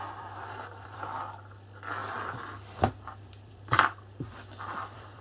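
A handmade paper-and-card concertina album being handled and slid across a table: soft rustling and scraping swishes, then a couple of light knocks a little after the middle.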